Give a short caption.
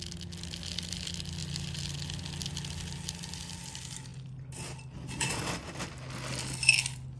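Granular potting mix trickling and rattling from a metal scoop into a plastic pot.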